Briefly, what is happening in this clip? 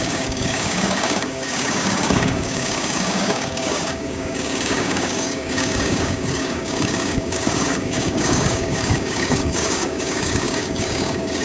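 Wood lathe running with the blank spinning while a turning tool cuts into the wood: a steady motor hum under a rough scraping hiss, broken by frequent short catches of the tool on the wood.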